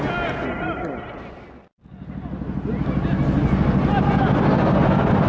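Stadium crowd noise of many overlapping voices. It fades to silence about one and a half seconds in, then fades back up into a louder sound that pulses in a steady rhythm.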